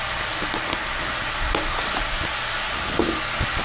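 Ground beef frying in a skillet on medium-high heat, a steady soft sizzle with a few sharp crackles, the loudest just before the middle.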